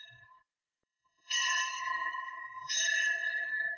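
Church bells ringing, two bells of different pitch struck alternately. The ring of an earlier stroke fades out at the start. A higher bell strikes about one and a half seconds in and a lower one just under three seconds in, each ringing on and slowly dying away until the sound cuts off abruptly at the very end.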